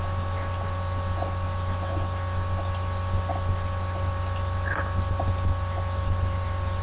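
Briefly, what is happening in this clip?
Steady low electrical hum with several fixed higher tones over it, and scattered faint clicks.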